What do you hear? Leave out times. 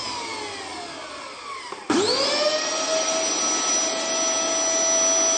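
LG VC3318 canister vacuum cleaner's V1J-PH32 suction motor, test-run after repair.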